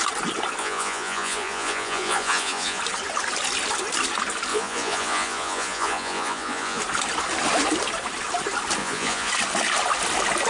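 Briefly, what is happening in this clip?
Shallow stream trickling over rocks, steady throughout, with a few short knocks and splashes from wading and handling things in the water.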